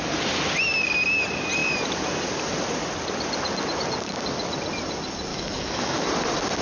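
Steady rush of sea water, with two short high whistles about half a second in. A faint thin high tone comes in about halfway.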